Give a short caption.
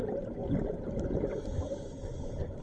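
Scuba diver breathing through a regulator, heard underwater.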